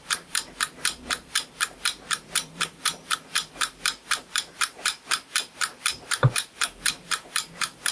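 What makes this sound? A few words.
alarm clock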